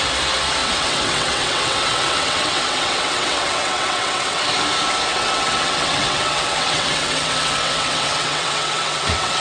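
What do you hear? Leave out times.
iRobot Roomba 532 robot vacuum running across a wooden floor: a steady whir from its vacuum motor and brushes with a thin, steady whine on top, and a few faint knocks.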